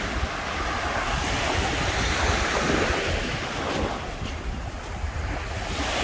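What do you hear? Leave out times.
Baltic Sea waves breaking and washing up a beach.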